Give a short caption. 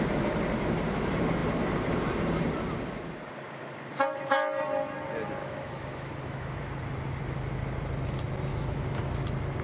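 SU46 diesel locomotive shunting, its engine and running gear making a steady, loud, noisy sound.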